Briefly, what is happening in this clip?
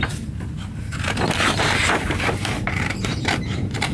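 Scissors snipping through a sheet of paper in a run of short snips.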